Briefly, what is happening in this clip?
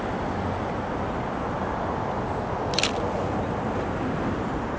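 City street traffic noise at an intersection.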